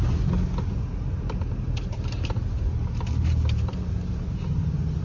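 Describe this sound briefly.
Ford Ranger Raptor pickup with a 3.0-litre petrol V6, driving through sand with a steady low engine rumble.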